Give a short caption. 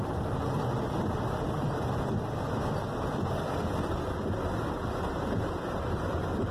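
Heavy rain falling on a car's roof and windows, heard from inside the car as it drives, as a steady dense patter with road noise beneath.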